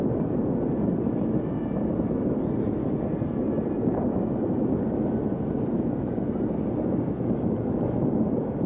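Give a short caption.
Steady low rumble of a distant fireworks barrage, many shells bursting at once so that the separate bangs blur into one continuous roar.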